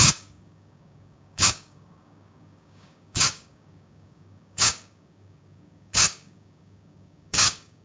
RHYTHMIC SPRAY 1
Sound / noise of a spraycan, good for hi hat as well.
aerosol, air, effect, hh, high-frequencies, rhythm, rhythmic, spray, spraycan